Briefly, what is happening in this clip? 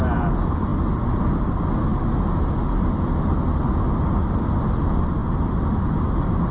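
Steady in-cabin road and engine noise of a Mercedes-Benz 560SL's V8 cruising at moderate speed on a winding road.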